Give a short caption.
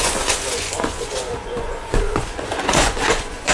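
Trading-card pack wrappers crinkling and tearing open, in several spells with small clicks of cardboard and cards being handled.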